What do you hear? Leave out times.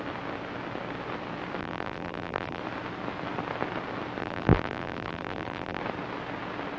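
Surface noise of an early-1930s optical film soundtrack: a steady hiss and crackle with a faint low hum under it, and four sharp pops spread through it.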